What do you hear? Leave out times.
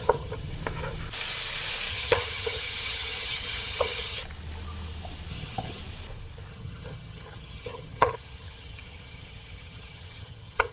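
Food sizzling in a pot, the sizzle coming and going, with a wooden spoon stirring and now and then knocking against the pot.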